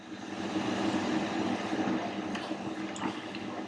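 Steady rushing noise that swells in over the first second and then holds.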